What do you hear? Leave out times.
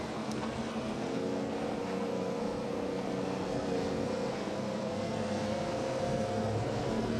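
Motorboat engines running on open water, with wind and splashing wash.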